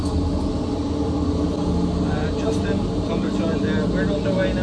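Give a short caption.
Powerboat engines running hard under way, heard from inside the wheelhouse as a steady drone that gets louder over the stretch, with faint voices in the background.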